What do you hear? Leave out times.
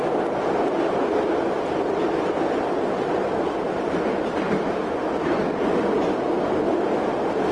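Metrowagonmash 81-717.6/714.6 metro train running at speed through a tunnel, heard from inside the car: a loud, steady rumble of wheels and running gear, with occasional clicks over the rails.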